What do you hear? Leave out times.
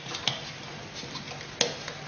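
Small sharp clicks and taps, irregularly spaced, from a screwdriver working the terminal screw of a plastic wall light switch as a wire is fastened in. A faint steady low hum lies underneath.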